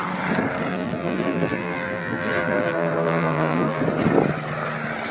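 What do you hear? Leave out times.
A small display airplane's engine droning steadily as the plane descends low trailing smoke, with spectators' voices over it.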